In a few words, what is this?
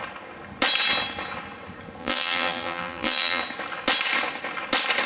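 gunshot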